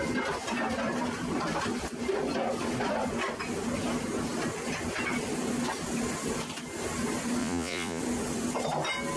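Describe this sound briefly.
Steel pots, pans and utensils clanking and clattering over a steady hiss and a low steady hum.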